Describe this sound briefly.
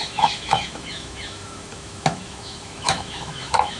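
Clicks and knocks of a small-engine recoil starter being handled during reassembly: the plastic pulley and rope in the steel starter housing.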